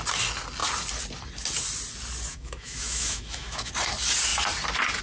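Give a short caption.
Paper scraps and ephemera being rummaged through and shuffled by hand, with irregular rustling and crinkling.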